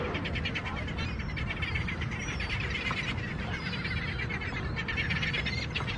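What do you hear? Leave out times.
Seabirds calling over open water in a rapid, continuous chatter, over a steady low rumble.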